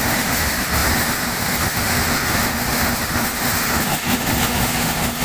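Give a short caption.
Chickpea threshing machine running steadily: a loud, continuous mechanical din with a steady low hum under it.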